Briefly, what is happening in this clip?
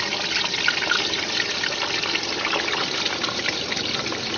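Meatballs deep-frying in a pot of hot oil: a continuous sizzling and bubbling, with a low rumble coming and going underneath.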